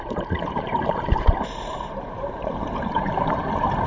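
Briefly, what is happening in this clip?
Scuba diver breathing through a regulator underwater.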